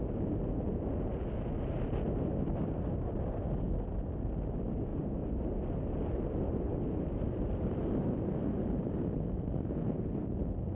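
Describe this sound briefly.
Wind from the paraglider's flight rushing over the action camera's microphone.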